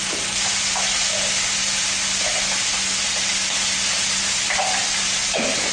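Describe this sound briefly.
Food sizzling in a steel wok on a portable gas stove.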